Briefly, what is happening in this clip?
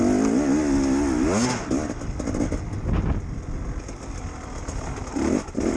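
KTM enduro motorcycle engine ridden over rough ground, its revs rising and falling again and again with constant throttle changes, with frequent knocks and rattles from the bumps.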